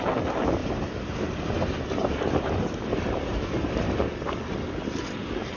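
Kubota tractor's diesel engine running steadily while plowing, with wind noise on the microphone.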